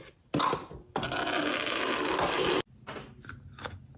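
Refrigerator door water dispenser filling a plastic bottle: a couple of clicks, then water running steadily into the bottle for about a second and a half before it cuts off suddenly. A few light clicks follow as the bottle's plastic cap is handled and screwed on.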